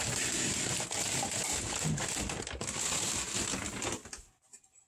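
A large feed bag rustling and crinkling as it is handled, full of small crackles and clicks, stopping about four seconds in.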